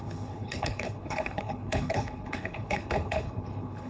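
A quick, irregular run of clicks and light knocks as sliced mushrooms are tipped from a plastic bowl into a clay mortar, knocking against its sides and the wooden pestle.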